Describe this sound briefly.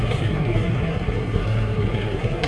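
A tracked armoured vehicle's engine idling as a steady low hum.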